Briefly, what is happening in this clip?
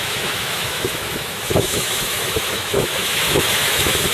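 Wind blowing across the microphone over the sound of sea waves and surf, with occasional brief low thumps from gusts hitting the mic.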